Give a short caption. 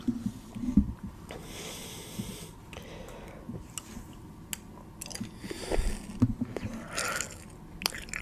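ASMR mouth sounds: irregular clicks of lips and tongue, with a few louder, lower bursts scattered through.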